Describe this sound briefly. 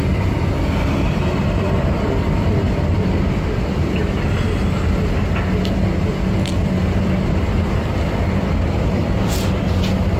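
Steady low rumble of outdoor city background noise, with a few faint ticks.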